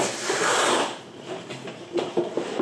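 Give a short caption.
A cardboard laptop box being handled and opened.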